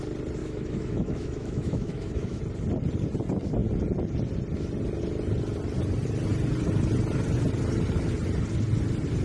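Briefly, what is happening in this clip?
Motorcycle engine running steadily while riding along at road speed.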